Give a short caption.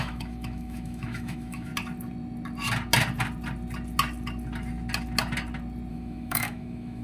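A knife clinking and scraping against a glass baking dish as baked pasta is cut into portions, in irregular sharp clicks and taps. A steady low hum runs underneath.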